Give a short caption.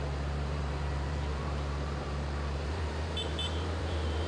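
Diesel engine of a New Holland grape harvester running as it drives slowly past, a steady low rumble that dips briefly a few times.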